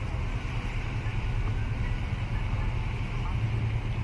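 Steady low rumble and hiss of outdoor harbour background noise, with no distinct events.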